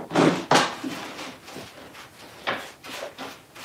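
Light handling noises at the worktable as a lid of paint mixture is worked: a few short scrapes and taps, most of them in the first second, with one more about three seconds in.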